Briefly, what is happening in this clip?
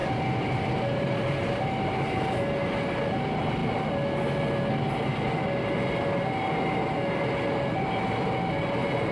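Diesel-hauled container freight train running past with a steady loud rumble.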